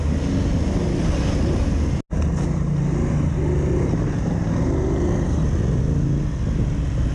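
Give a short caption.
Adventure motorcycle under way: steady engine noise mixed with a heavy low rumble, typical of wind on the microphone.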